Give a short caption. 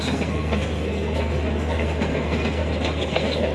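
Diesel engine of a SANY STG190C-8S motor grader running steadily under load while working gravel, with faint high metallic squeaks and clicks over a low drone.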